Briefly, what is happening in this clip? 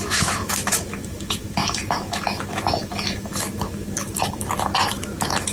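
Pug eating soft minced food from a bowl and off chopsticks.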